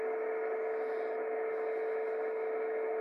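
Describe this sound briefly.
Kenwood TS-140 HF receiver on the 10-meter band between transmissions: band-limited static hiss with a steady low whistle.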